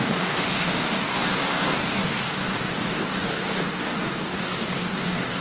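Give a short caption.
Floodwater spraying and rushing against the body of a car as it drives through a flooded road, heard from inside the cabin: a steady wash of water over the low hum of the engine.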